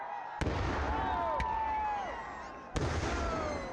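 Festival fireworks going off: two heavy blasts, about half a second in and near three seconds in, each followed by a long rumble. Voices shout over them.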